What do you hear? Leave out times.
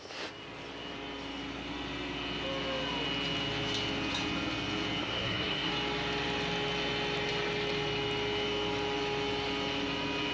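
A few rustles and clicks of handled snack packaging.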